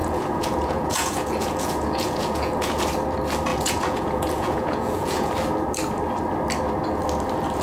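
A person chewing and crunching food, with scattered sharp mouth clicks, the loudest about a second in and near the end, over a steady background hum.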